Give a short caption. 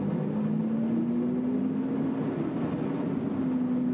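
Volvo B10BLE bus's six-cylinder diesel engine heard from inside the saloon while driving.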